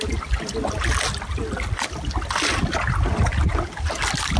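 Sea water sloshing and slapping against the hull of a small outrigger fishing boat, in irregular surges over a steady low rumble.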